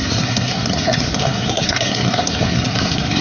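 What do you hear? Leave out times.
A small garden-pond waterfall pouring steadily into the pond: a continuous splashing trickle.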